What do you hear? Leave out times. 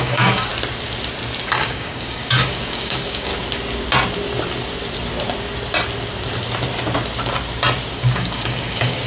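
Potato-and-cheese tacos frying in hot oil in an enamel pan, a faint steady sizzle.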